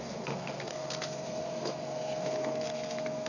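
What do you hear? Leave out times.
Tatra T5C5 tram's electrical equipment giving a steady hum and whine as the car is brought up to another for coupling.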